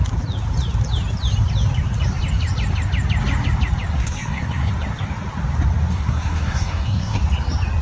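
A horse's hoofbeats on arena sand over a steady low rumble, while a bird sings a long trill of quick falling notes that speeds up from about half a second in.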